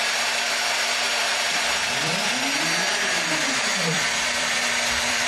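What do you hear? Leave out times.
CNC router spindle running at a steady high speed, a continuous whine with a hiss.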